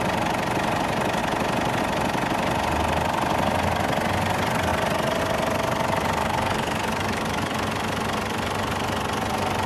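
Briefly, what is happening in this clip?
Mazda BT-50 common-rail diesel engine running steadily with the bonnet open.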